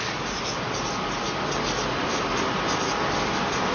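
Marker pen writing on a whiteboard: a quick run of short scratchy strokes as letters are formed, over a steady low room hum.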